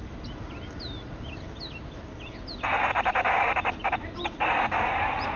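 Songbirds chirping over wind rumble on the microphone. About three seconds in, a loud, harsh buzzing sound comes in two bursts of roughly a second and a half each, with a short break between, and stops just before the end.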